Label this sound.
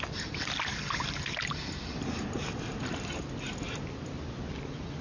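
fish splashing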